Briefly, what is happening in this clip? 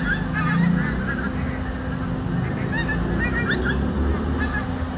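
A large flock of migrating geese flying overhead, many birds honking at once in a continuous overlapping chorus.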